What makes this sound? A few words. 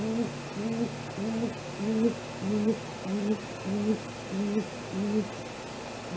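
owl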